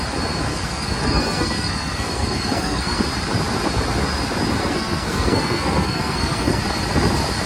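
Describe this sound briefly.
A ferry boat's engines running steadily under way, a constant low drone with a faint steady high whine over it.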